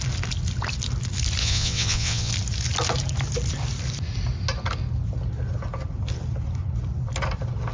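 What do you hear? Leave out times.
Garden hose being handled and screwed onto the pressure washer's water inlet, with scattered clicks and scrapes.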